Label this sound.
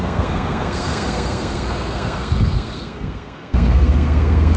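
traffic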